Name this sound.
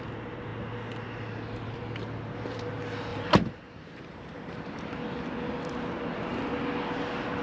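car door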